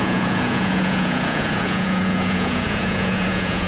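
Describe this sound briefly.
CrossCountry Class 220 Voyager diesel multiple unit moving away along the platform, its underfloor Cummins diesel engines running with a deep steady drone.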